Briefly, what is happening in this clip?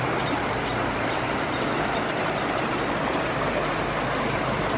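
Steady rushing noise of flowing water, even and unbroken.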